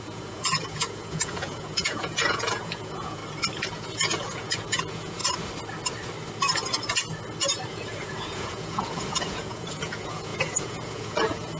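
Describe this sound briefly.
Metal balloon whisk stirring melting chocolate in a glass bowl over a pot of hot water, its wires making faint, irregular clicks against the glass.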